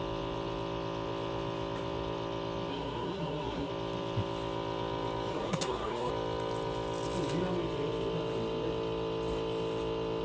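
Steady electric hum of a running machine, an even drone of several tones, with a few light clicks.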